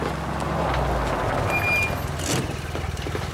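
A vehicle engine running as it drives, a low steady rumble with road noise.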